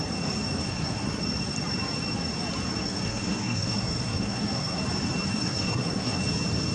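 Steady outdoor background noise: a constant low rushing hiss with a thin, steady high-pitched whine on top, unchanging throughout.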